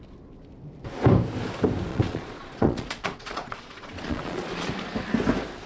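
A wooden cabinet drawer sliding on its runners, a loud scraping with repeated knocks, starting about a second in and stopping suddenly about five seconds later.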